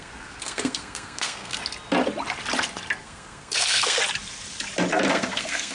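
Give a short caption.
Hot persimmon juice and mash scooped with a metal mug and poured, splashing into metal basins.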